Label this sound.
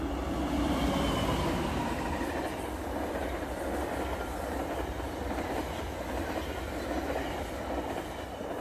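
passenger train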